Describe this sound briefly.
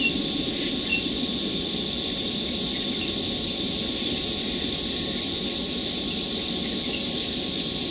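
Steady, shrill, high-pitched chorus of insects in the surrounding vegetation, a continuous hiss-like drone, with a faint steady lower tone and a low rumble beneath.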